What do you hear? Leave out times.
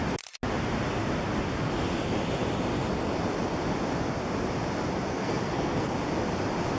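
Baspa River rushing in full flow over rocks: a loud, steady rush of white water.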